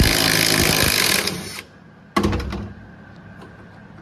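Bauer impact wrench hammering as it backs out a truck cab bolt: a loud, rapid rattle for about two seconds that stops, then a second short burst about two seconds in that quickly spins down.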